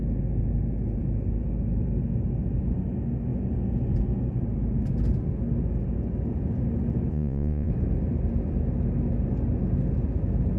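Steady low rumble of a Volvo V60 driving at road speed, heard inside the cabin: tyre and road noise on asphalt with the engine's hum underneath.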